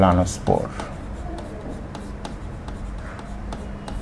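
A marker writing on a board in faint, short strokes, after a brief spoken word at the start.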